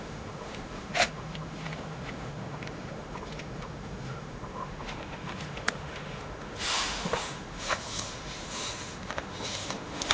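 A cat crunching dry kibble: faint, irregular crunches and clicks, with a few louder ones about half a second in and in the second half.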